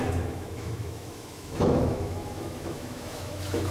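Elevator car doors shutting with a single thump about two seconds in, over a steady low hum in the car.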